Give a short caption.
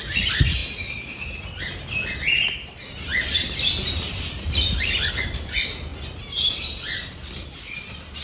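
A crowd of aviary finches, zebra finches among them, chirping and calling constantly in many short overlapping notes, with the wing flaps of birds flying about.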